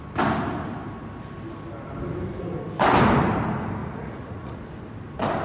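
Padel ball being hit back and forth in a rally: four sharp hits a second to two and a half seconds apart, the loudest near the middle, each ringing on in the echoing hall.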